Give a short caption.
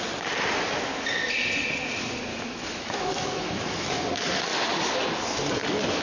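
Tennis rally.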